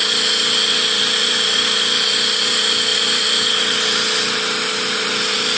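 Homemade five-disc micro Tesla turbine running at speed while driving a small electric motor as a generator: a steady high whine over a rushing hiss, dipping slightly about four and a half seconds in.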